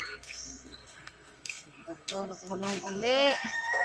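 A person's voice making short vocal sounds in the second half, after a brief knock or handling noise right at the start.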